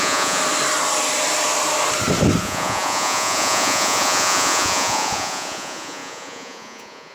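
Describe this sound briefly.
Miele Cat & Dog canister vacuum cleaner running steadily as it sucks over a hard wooden floor.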